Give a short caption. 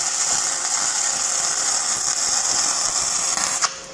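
Flux-cored arc welding with 1 mm self-shielded E71T-GS wire from a Gladiator IMET 7160/120 single-phase inverter on 18-gauge sheet steel.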